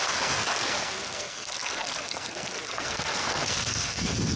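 Small waves lapping and washing over sand at the water's edge, a steady hiss that swells near the start and again near the end.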